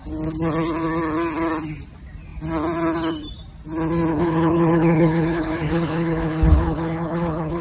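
Bumblebee buzzing in flight close to the microphone, a low droning hum that comes and goes in several stretches as it moves between red dead-nettle flowers, with a brief low thump about six and a half seconds in.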